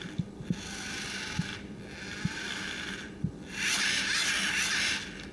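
LEGO Mindstorms NXT geared servo motors whirring in four short bursts, the last the longest and loudest, as the remote-controlled car is driven in brief spurts, with light knocks between.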